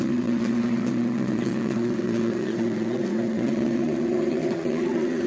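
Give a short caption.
Fire truck engine running at a steady high speed.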